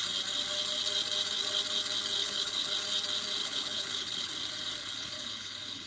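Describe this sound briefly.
Model steam-outline locomotive chassis test-running with its wheels free: the electric motor and gear train whir as the wheels, coupling rods and valve gear turn.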